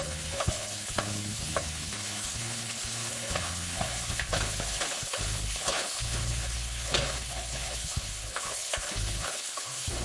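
Crumbled Italian sausage meat sizzling in a hot frying pan as a wooden spoon stirs it, with frequent light scrapes and taps of the spoon against the pan. Low bass tones shift in steps underneath.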